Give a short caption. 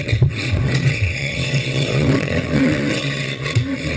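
Quad ATV engines running and revving, their pitch rising and falling, heard through the compilation clip's camera microphone.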